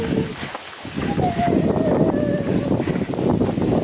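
Quick footsteps on a wet dirt path, with the rustle of a waterproof robe and wind on the microphone, a dense irregular patter. A short wavering voice tone, like a hum or drawn-out call, sounds about a second in.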